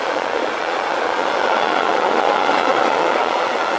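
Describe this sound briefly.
Freight train hauled by SBB electric locomotives passing at speed.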